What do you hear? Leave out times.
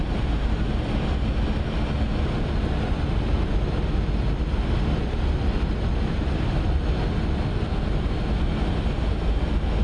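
Steady cockpit noise of a KC-135 Stratotanker in flight: an even, deep rumble of engines and rushing air, with faint high whines running through it.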